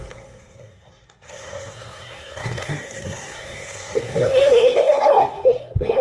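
A young child laughing loudly and excitedly, in wavering bursts from about four seconds in.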